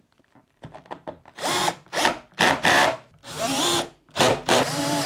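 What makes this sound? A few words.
drill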